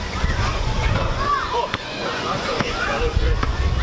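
Indistinct background voices with a steady rumble of wind on the microphone, and a few sharp knocks about two and three seconds in.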